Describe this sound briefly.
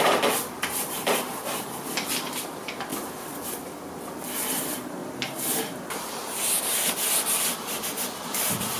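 Steady hand rubbing and scrubbing of an applicator on wood while finishing a drawer.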